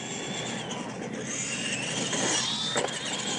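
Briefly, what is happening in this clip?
Radio-controlled monster truck's motor and gears whining, rising and falling with the throttle.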